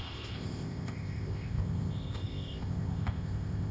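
A steady low rumble with an engine-like hum, with a few faint clicks over it.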